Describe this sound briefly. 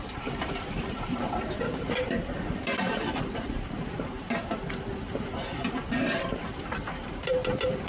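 Metal kitchenware clinking and scraping: a ladle and steel bowls knocking against an aluminium pot as milk is scooped, poured and stirred for curd-making.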